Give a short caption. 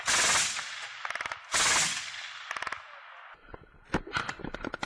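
Pickup-mounted heavy machine gun firing.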